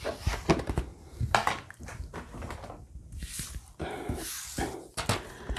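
Paper being handled on a tabletop: card stock and strips of striped designer paper rustling and sliding, with light taps, as a plastic paper trimmer is moved over them. A sharp click near the end is the loudest sound.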